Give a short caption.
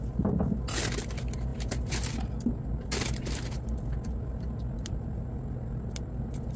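Small hard objects being handled on a work surface: scattered light clicks and taps, two short rustling scrapes, and a couple of louder knocks, over a steady low hum.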